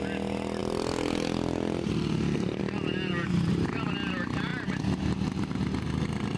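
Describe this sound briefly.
A pack of modified flathead racing kart engines running at race speed. Their pitch repeatedly rises and falls as the karts go through the turns and pass by.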